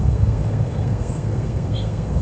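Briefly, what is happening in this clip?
Outdoor garden ambience: a low, uneven rumble underneath, with about four faint, short bird chirps scattered through.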